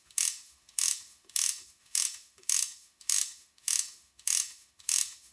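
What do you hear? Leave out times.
Wooden ratchet and pawl of a Ugears Truck UGM-11 mechanical model clicking as its rubber-band motor is wound up by hand.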